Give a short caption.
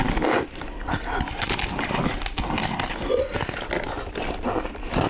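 Close-miked eating sounds: biting, crunching and chewing of a translucent blue block of food.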